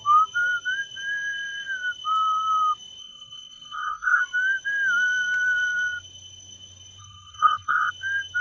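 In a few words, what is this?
whistling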